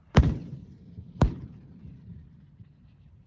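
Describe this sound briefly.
Three heavy booms of 105 mm artillery fire.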